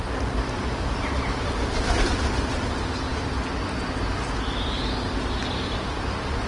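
Outdoor ambience: a steady low rumble, with a few short bird chirps about four and a half and five and a half seconds in.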